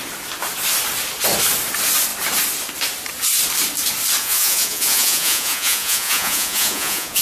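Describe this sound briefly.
Velcro (hook-and-loop) straps being pulled and pressed shut around a playpen's top rail, with nylon fabric rustling. There are several short rasping bursts.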